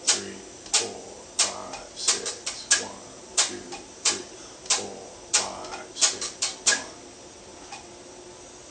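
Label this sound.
electric guitar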